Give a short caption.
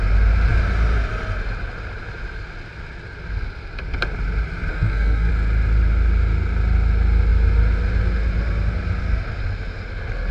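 Rental kart engine heard from an onboard camera at racing speed, its revs rising and falling repeatedly as it accelerates and brakes through the corners.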